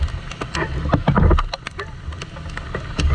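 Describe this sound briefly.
Raindrops striking the camera housing in irregular sharp clicks, with wind gusting over the microphone in heavy low thumps, on a motorcycle riding through rain on a wet road.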